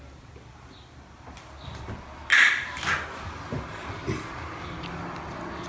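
A single very loud tongue click, a sharp smack made by snapping the tongue off the roof of the mouth, about two and a half seconds in, followed by a short ring of room echo. It reads 94 decibels on a sound meter.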